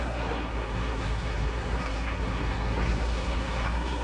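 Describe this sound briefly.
Diesel engine of a small crawler dozer running steadily as it pushes and spreads dirt and gravel, with occasional knocks.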